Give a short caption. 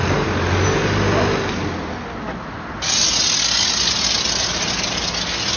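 Pressure-washer foam lance spraying snow foam over a truck's engine bay.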